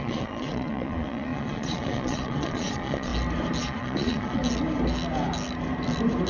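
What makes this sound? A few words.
metal file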